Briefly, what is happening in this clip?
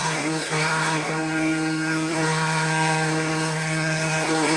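Robot-arm-mounted oscillating bone saw running at a steady pitch as it cuts through the knee bone for a total knee replacement.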